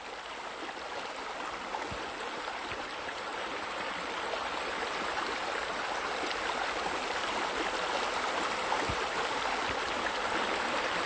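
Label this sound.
water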